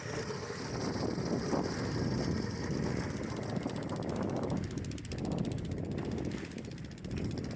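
Small fishing boat's engine running steadily, with water rushing and splashing along the hull.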